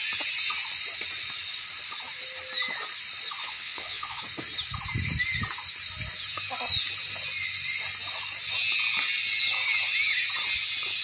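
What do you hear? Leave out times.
Farmyard chickens calling and clucking now and then, with short bird chirps over a steady high hiss.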